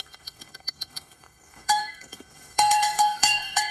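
A cow's collar bell clanking as the cow moves. A single ringing strike comes about one and a half seconds in, and a run of clanks follows in the last second, after faint scattered clicks at the start.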